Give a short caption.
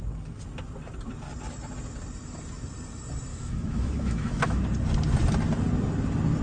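2003 Toyota Tacoma five-speed manual pickup driving off in first gear, heard from inside the cab: engine hum and road rumble.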